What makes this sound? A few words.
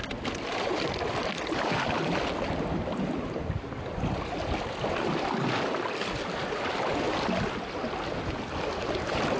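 waves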